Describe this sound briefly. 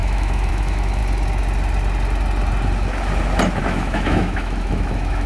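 Heavy diesel earthmoving machinery running steadily under load.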